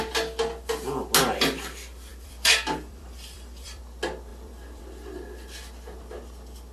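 Metal Pullman loaf pan lid being handled on a stainless steel table: a run of sharp clanks and knocks in the first three seconds and one more about four seconds in, as the lid is moved and greased with a pastry brush.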